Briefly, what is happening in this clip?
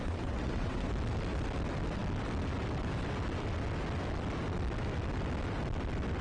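Steady wind buffeting the microphone of a camera carried on a flying RC model plane: a constant rushing rumble, heaviest in the low range.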